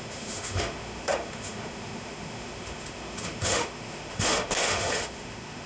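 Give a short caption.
Kitchen knife cutting through a head of cabbage on a cutting board: a few short crunches and knocks.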